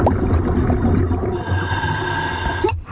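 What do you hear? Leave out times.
Underwater sound of a scuba diver breathing through a regulator. A quieter stretch with scattered clicks comes first.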